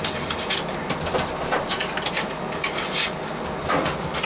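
Plastic cards clicking and scraping as they are handled and slid into the pockets of a thin 3D-printed TPU wallet: a string of light, irregular clicks, the sharpest right at the start.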